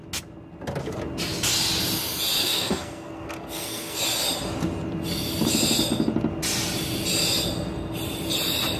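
Pilots' quick-donning oxygen masks hissing in repeated bursts of rushing air, about one every second or so, as the masks go on and oxygen flows with each breath. Twice a short rapid fluttering pulses under the hiss.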